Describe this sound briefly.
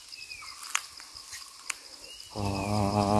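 Insects chirping steadily in the background with a fast, even, high-pitched pulsing.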